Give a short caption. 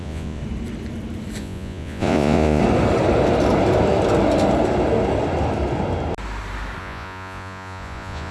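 Steady low rumble of vehicle traffic.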